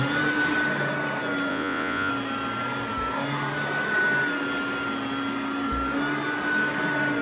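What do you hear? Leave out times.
Riccar R10S SupraLite upright vacuum cleaner running on carpet: a steady motor whine over a rushing airflow, its pitch dipping slightly now and then as it is pushed along.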